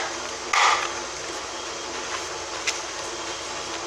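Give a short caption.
Cardboard phone box and its inner tray being handled.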